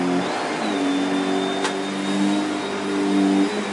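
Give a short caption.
Shark Powered Lift Away NV681UKT upright vacuum cleaner running steadily with a thin whine and a few light clicks.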